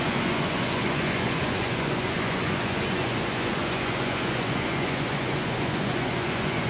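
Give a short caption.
Business jet's engines at takeoff power during the takeoff roll and climb-out.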